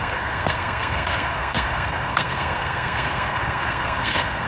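A wooden stick jabbed down onto thin river ice, cracking it to break off a slab: four sharp knocks in the first two and a half seconds, a short scraping sound a little after four seconds, and one more knock at the end.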